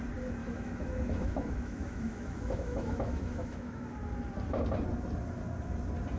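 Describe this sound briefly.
Daegu Metro Line 3 straddle-beam monorail running between stations, heard from inside the front car: a steady rumble of its rubber tyres on the concrete guideway beam, with a constant hum and a few short knocks.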